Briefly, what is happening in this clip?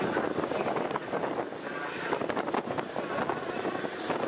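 Wind buffeting the microphone on a moving vehicle, over road and engine noise: a steady rush broken by rapid crackling gusts.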